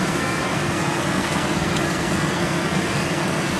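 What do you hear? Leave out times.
Kitchen range hood extractor fan running with a steady rushing hum.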